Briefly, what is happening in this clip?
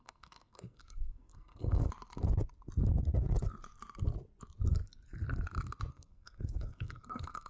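Candy being chewed and crunched close to the microphone, a dense, irregular run of crunches and mouth sounds that comes in louder bouts.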